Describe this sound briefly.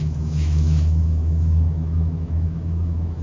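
Engine oil pouring in a steady stream from a Nissan Micra K12's open sump drain hole into a drain pan: a continuous low pouring, with a few short clicks.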